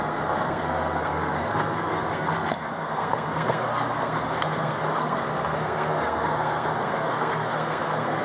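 A steady machine drone with a low hum running evenly throughout, with a couple of faint knocks a little after two and a half seconds in.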